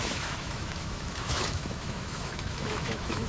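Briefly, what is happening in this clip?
Footsteps and rustling vegetation as a walker pushes along a narrow, overgrown, wet trail, with leaves and branches brushing past, over a steady low rumble of wind on the microphone.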